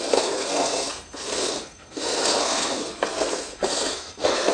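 Small upturned terracotta flower pots slid and shuffled by hand across a wooden floor: rough scraping in several stretches with short breaks between.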